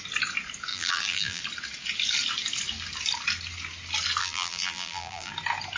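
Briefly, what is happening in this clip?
Tiger nut milk trickling and pattering into a stainless steel bowl as the blended pulp is squeezed by hand through a cloth bag.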